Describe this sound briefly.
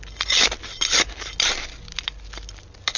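Hand trowel digging: a long series of short scrapes at uneven intervals, often coming in quick clusters of two or three.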